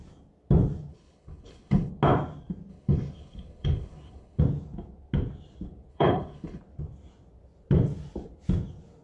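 Wooden rolling pin rolling out dough on a wooden cutting board, with a series of wooden knocks, about one or two a second, as the pin strikes and rolls over the board on each stroke.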